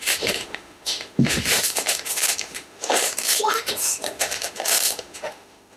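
Crinkling and rustling of kit packaging and small craft-kit pieces being handled, in short irregular bursts.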